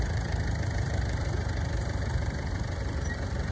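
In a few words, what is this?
tractor engine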